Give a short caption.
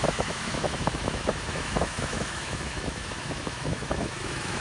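Motorbike and scooter traffic heard from a moving motorbike: engines and road noise, with an uneven rumble of wind on the microphone.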